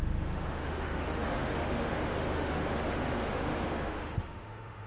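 Floodwater rushing and splashing around a car driving through a flooded road, a steady wash over the low engine hum that dies away about four seconds in, followed by a single sharp knock.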